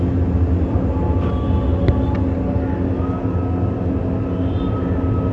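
Steady low background rumble with a constant hum, and a single sharp click a little past one and a half seconds in.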